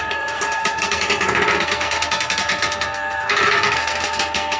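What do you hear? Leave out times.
Motorised wooden oil ghani running, its wooden pestle turning in the mortar and grinding oilseeds, over a steady mechanical whine.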